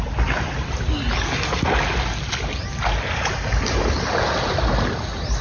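Water sloshing and lapping around a small unpowered boat moving on a river, over a low uneven rumble. A few short knocks sound through it, the sharpest about one and a half seconds in.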